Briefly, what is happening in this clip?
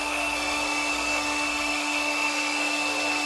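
A handheld electric blower running steadily: a rushing whir of air over a constant motor hum, with a few faint steady whines on top.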